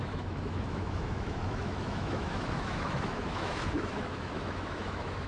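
Sea waves surging in and washing over and around shore rocks, a steady rushing that swells about three to four seconds in as a wave breaks into the gully.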